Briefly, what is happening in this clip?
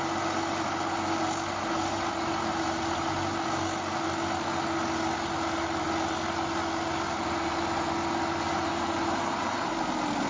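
Diesel tractor engines running under load as the tractors pull through deep mud.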